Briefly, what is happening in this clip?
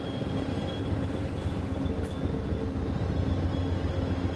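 Amtrak passenger train's cars rolling past on curved track: a steady rumble with a low hum, and a thin, wavering wheel squeal high above it that comes and goes.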